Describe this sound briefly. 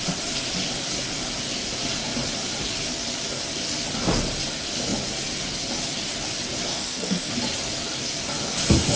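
A steady high-pitched hiss of kitchen room tone, broken by a few scattered knocks and clicks.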